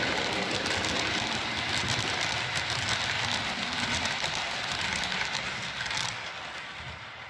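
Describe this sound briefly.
HO-scale model Glacier Express train running past close by on the layout's track, its wheels making a rapid, irregular run of clicks and rattle over the rails.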